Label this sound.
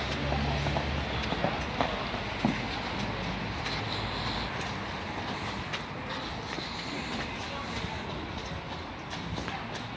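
outdoor ambience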